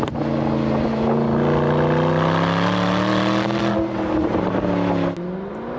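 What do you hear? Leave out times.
Mercedes-AMG SLS's 6.3-litre naturally aspirated V8 on the move through a QuickSilver sport exhaust with the rear silencer section removed. It accelerates and eases off in several spells, its pitch climbing and dropping, and the sound shifts between the cabin and outside the car.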